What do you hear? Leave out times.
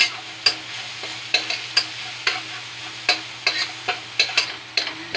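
Minced garlic sautéing in a little oil with a light steady sizzle.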